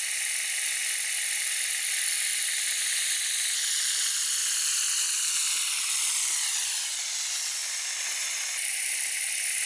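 Compressed-air Tesla turbine spinning a propeller at speed: a loud, steady rush of air hiss with a high turbine whine, the whine sliding down in pitch about halfway through.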